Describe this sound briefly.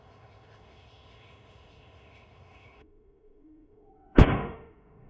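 A PCP air rifle firing two single shots.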